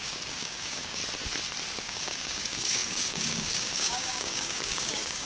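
Heavy tropical rain falling, a steady hiss of downpour scattered with sharp drop ticks. Faint voices come through briefly about three and a half to four and a half seconds in.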